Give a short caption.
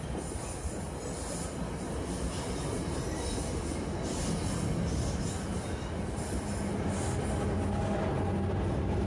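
New Jersey Transit push-pull train passing at the platform, wheels rumbling and squealing on the rails.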